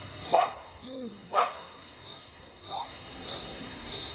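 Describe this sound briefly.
Small white spitz-type dog barking.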